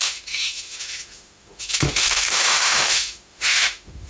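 Crinkling rustle of a diamond-painting canvas and its plastic cover film being shifted and smoothed flat, with a short tap just after the start. The longest rustle comes about two seconds in and lasts about a second, and a shorter one follows near the end.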